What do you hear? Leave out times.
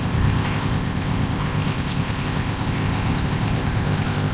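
Small engine of a tracked power barrow (mini dumper) running steadily as the machine is driven and its hopper tipped, growing slowly louder.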